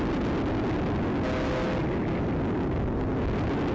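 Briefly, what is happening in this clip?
Motorcycle engine running at speed, buried in heavy wind noise on the helmet-mounted microphone.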